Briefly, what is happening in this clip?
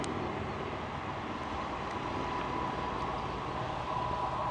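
Electric-hauled Rola freight train approaching, a rumble that grows steadily louder.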